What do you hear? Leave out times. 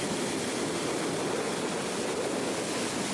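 Water pouring over a low concrete dam spillway.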